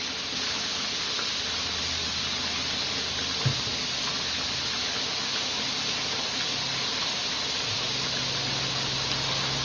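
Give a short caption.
Chicken frames deep-frying in hot oil in a wide pan: a steady sizzle.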